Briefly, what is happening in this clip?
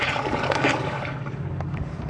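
Two Mansfield wall urinals flushing one after the other through their chrome flush valves.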